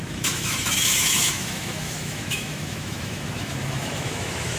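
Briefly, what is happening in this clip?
A motor vehicle's engine running at a steady low idle.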